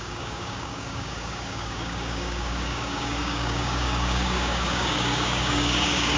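A motor vehicle's engine running in street traffic, growing steadily louder from about two seconds in as it comes closer, over a steady hum of road noise.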